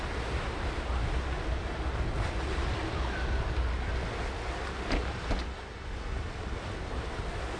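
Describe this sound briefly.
Wind buffeting a moving GoPro's microphone, a steady low rumble, with waves splashing against a concrete seawall.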